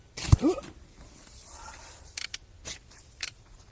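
Steel spade digging in soil around a buried metal safe: a loud short scrape with a bending pitch about half a second in, then several short chops of the blade into dirt and roots.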